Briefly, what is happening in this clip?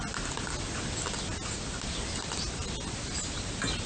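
Raccoon eating dry kibble from a stainless steel bowl: faint, irregular crunches and clicks.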